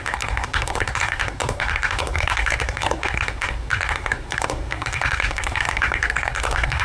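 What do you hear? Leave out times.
Fast, continuous typing on a custom mechanical keyboard built with lubed linear Prevail Epsilon switches, a polycarbonate plate and aluminum keycaps, broken by a few short pauses. The keystrokes are deep and pronounced, which the builder puts down to the heavy aluminum keycaps.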